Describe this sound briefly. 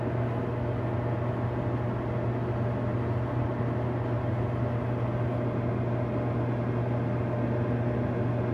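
Microwave oven running: a steady low hum under an even fan-like hiss. Its turntable is turning smoothly on a roller wheel repaired with a plastic washer.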